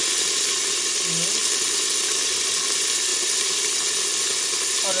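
Whole mung beans, peas and other pulses sizzling steadily in hot oil in a pressure cooker pot.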